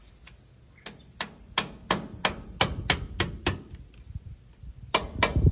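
Hammer striking the metal of an International 766 tractor's transmission housing: a run of about nine sharp blows, roughly three a second, a pause of over a second, then about six more.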